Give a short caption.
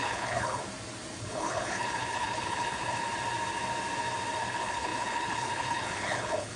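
Chevalier QP-2855 CNC vertical machining center running under power.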